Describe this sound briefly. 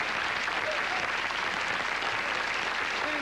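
Studio audience applauding, a dense, even clapping.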